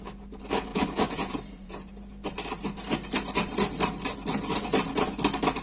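Carrot being grated on a metal box grater resting on a wooden cutting board: rapid, repeated rasping strokes, with a short pause a little over one and a half seconds in.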